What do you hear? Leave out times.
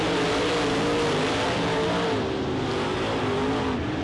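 A pack of dirt late model race cars running a heat race, their V8 engines rising and falling in pitch as they circle the track.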